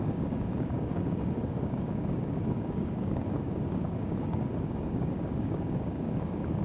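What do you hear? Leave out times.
Microlight trike in level cruise: its engine and pusher propeller drone steadily under rushing airflow on the wing-mounted camera, with no change in power.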